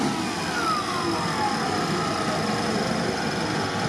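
Toyota Land Cruiser 70-series off-road truck's engine running steadily while the truck sits stuck in pond water against a mud bank, with a whine falling in pitch about a second in.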